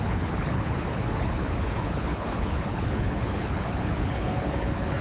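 Steady low rumble with hiss, like traffic or room noise, with faint steady tones near the end.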